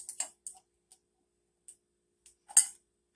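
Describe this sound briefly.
Metal clanks and clicks of a wrench and flywheel puller being handled on an outboard motor's flywheel.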